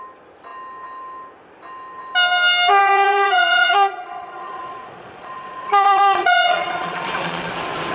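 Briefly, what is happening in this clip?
Bombardier Traxx electric locomotive sounding its horn as a greeting.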